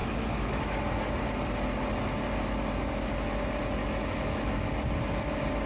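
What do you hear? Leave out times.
Tilt-tray tow truck's engine running steadily.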